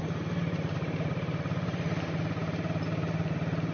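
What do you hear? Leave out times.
Street traffic, with a motor vehicle's engine running in a steady low drone and a few light clicks over it.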